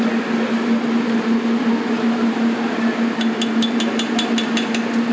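Steady loud kitchen machine hum over a rushing noise. About three and a half seconds in comes a quick run of sharp clicks, about six a second, which thins out near the end.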